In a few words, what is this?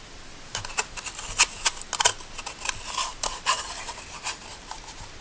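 spoon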